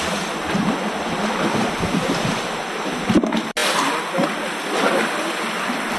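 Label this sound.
waves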